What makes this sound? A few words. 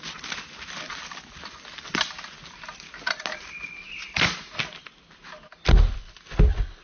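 wood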